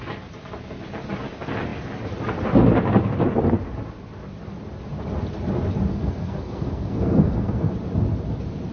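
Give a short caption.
Thunder after a close lightning flash.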